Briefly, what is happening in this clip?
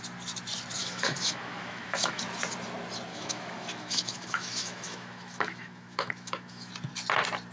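Cardboard box and foam packaging being handled as earphones and their cable are tugged free: irregular rustling, scraping and clicking.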